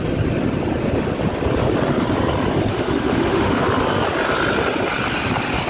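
Steady rush of wind and engine noise from a motor scooter on the move, heard from the rider's handlebars, the wind buffeting the microphone.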